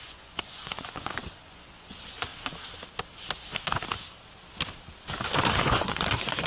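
Soft rustling and crackling in short spells separated by silent gaps, turning denser and louder over the last two seconds.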